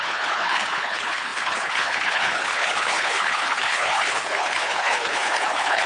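Television studio audience applauding steadily, with a few faint voices calling out in the second half.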